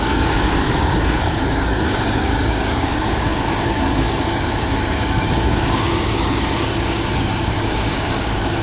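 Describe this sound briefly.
Claas Lexion combine harvester running at work, a steady engine and threshing drone.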